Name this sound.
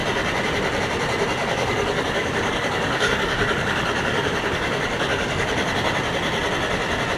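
background noise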